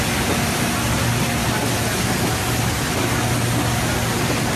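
Horizontal flow-wrapping machine running on a packaging line, a steady low hum under an even hiss of machinery noise.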